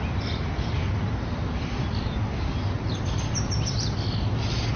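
Outdoor ambience: songbirds chirping over a steady low background hum, with a quick run of about six short high chirps about three seconds in.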